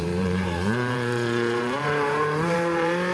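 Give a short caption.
Off-road 4x4 competition vehicle's engine revving hard, its pitch rising and falling again and again as it is driven through the dirt course.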